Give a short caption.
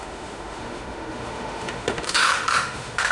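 A hand-operated metal multi-blade gimbap slicer being worked, with scattered sharp clacks and knocks.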